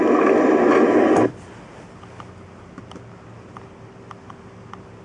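Steady hiss from a video's soundtrack played through a loudspeaker cuts off suddenly about one and a half seconds in. What follows is a quiet room with a few faint, scattered clicks.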